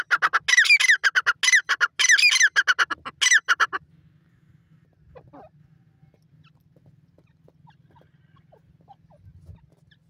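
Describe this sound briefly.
Grey francolin (teetar) calling.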